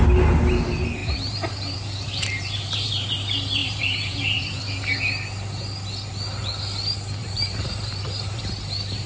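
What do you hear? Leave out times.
Small birds chirping in quick, high trills.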